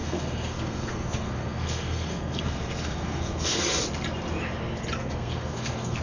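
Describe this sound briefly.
Buckwheat noodles being slurped, with wet eating sounds and light clicks of chopsticks against stainless-steel bowls.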